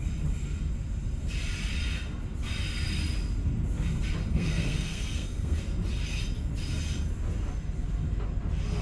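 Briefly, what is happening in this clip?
Passenger train coaches rolling along the rails as the train pulls out of a station, heard from the rear of the last coach.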